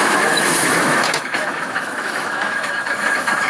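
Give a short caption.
Vintage stationary hay baler running as hay is fed into its chamber: a steady mechanical clatter.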